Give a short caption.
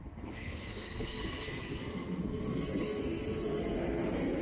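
ŁKA Newag Impuls 2 electric multiple unit pulling away and coming up the line.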